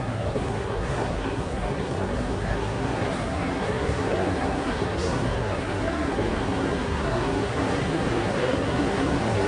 Carrer Verdi, Barcelona, Spain - Slight rain and street
Recording made from a balcony. There's some slight rain at the beginning and then sounds from the street.
11 June 2015